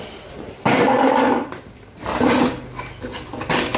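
Metal hand tools, wrenches and spanners, clattering against each other: a sharp, loud clatter about a second in, then two shorter rattles.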